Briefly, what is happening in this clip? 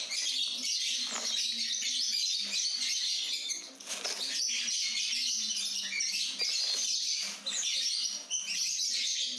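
Many small birds chirping and chattering at once, shrill and dense, with repeated rustling and knocks of a plastic sack being handled.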